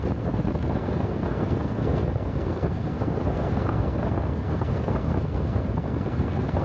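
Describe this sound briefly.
Loud, steady wind noise buffeting the microphone, a dense low rumble.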